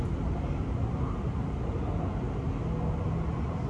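Running noise of an MRT metro train, heard inside the car: a steady low rumble of wheels on rail, with a faint hum from the running gear.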